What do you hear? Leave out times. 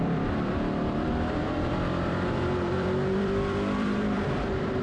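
Race truck's engine heard from inside the cockpit under racing load.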